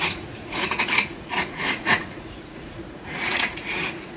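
Fingers picking and scraping at the plastic safety seal of a small cleansing-oil bottle: a series of short, scratchy rubs, with a longer scrape near the end.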